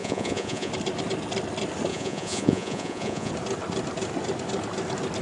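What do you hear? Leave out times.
Outboard motor of an inflatable boat running steadily under way, with water noise.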